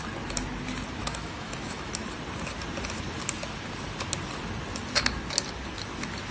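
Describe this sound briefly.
Scattered small clicks and taps of plastic and metal as a stainless-steel burr coffee grinder is taken apart by hand, its white plastic ring and burr assembly being worked out of the tube.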